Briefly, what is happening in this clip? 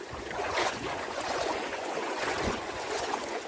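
Small waves lapping and splashing in shallow water, a steady wash broken by many light splashes.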